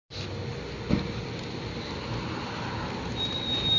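Steady background noise of road traffic that starts abruptly a fraction of a second in, with a single sharp knock about a second in and a faint thin whistle near the end.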